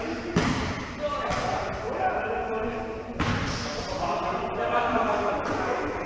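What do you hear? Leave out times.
Basketball bouncing repeatedly on an indoor gym court, with sharp thuds throughout, as players' voices call out across the hall.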